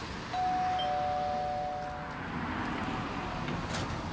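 Two-note doorbell chime: a higher note then a lower one ringing together and fading away. A couple of sharp clicks near the end as the front door is opened.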